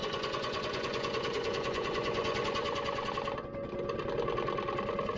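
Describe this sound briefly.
Gouge cutting into a large apple wood bowl blank spinning on a lathe.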